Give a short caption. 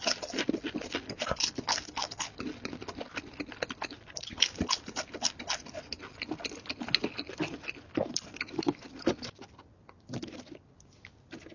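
Close-up crunching and chewing of crispy breaded deep-fried food (chicken nuggets, fried sticks, a hash brown), with bite after bite crackling.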